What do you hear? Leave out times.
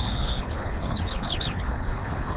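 Small birds chirping and singing continuously over a steady low rumble of strong gusty wind on the microphone.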